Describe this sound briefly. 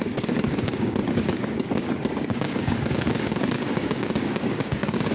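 Fireworks display: aerial shells and ground fountains going off in a dense, unbroken run of bangs and crackling.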